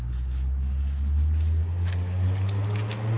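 A motor vehicle's engine running loud and close, a low steady drone that steps up in pitch about one and a half seconds in.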